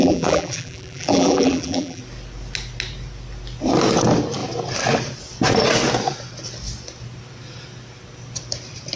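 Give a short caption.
Unboxing handling noises: a cardboard box, charger cables and a plastic headlamp knocked and rustled in the hands in irregular bursts.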